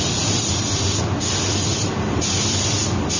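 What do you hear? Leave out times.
Paint spray gun hissing as it sprays a coat of clearcoat.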